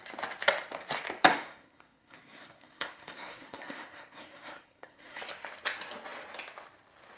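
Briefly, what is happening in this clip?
Cardboard shipping box being cut and pulled open with a knife: irregular scraping, tearing and crinkling of cardboard, with scattered sharp clicks and knocks.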